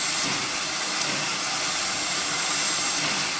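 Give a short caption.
J15 0-6-0 steam locomotive standing with steam hissing steadily.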